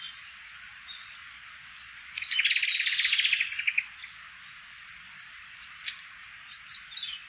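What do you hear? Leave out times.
Roe deer fawn feeding on a clump of wild mushrooms: scattered short crunches and clicks over a steady hiss.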